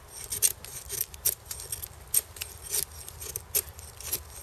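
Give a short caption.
Ka-Bar USN Mark 1 knife blade shaving a stick into a feather stick.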